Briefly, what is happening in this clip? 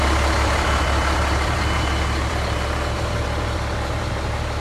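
Caterpillar 3126 diesel of a Freightliner FL70 bucket truck, growing louder as the truck drives up and nears, with a high whine that slowly rises in pitch.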